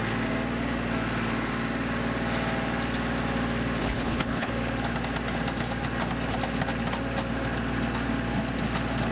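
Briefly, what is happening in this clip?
2016 John Deere 2025R compact tractor's three-cylinder diesel engine running steadily while its front loader lifts and moves a bucket of dirt.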